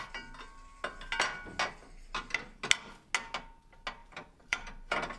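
Irregular metal clinks and knocks, some ringing briefly, as a steel sector arm brace is slid onto the steering box and frame and its bolts are threaded through by hand.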